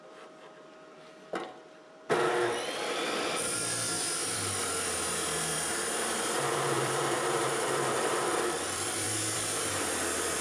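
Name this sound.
chop saw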